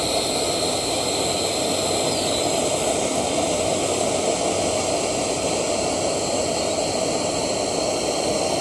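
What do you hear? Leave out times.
Restored Coleman 238B pressure lantern burning with a steady hiss from its lit mantle burner.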